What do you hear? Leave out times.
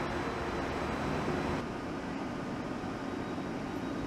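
Light rail tram running on its track.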